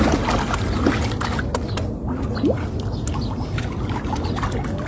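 Shallow water splashing and lapping against rocks, with many small ticks and drips.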